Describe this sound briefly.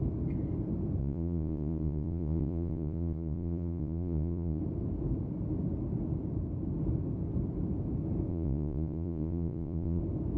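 Boeing 757-200 passenger cabin noise: a steady, even rumble of engines and airflow that does not change.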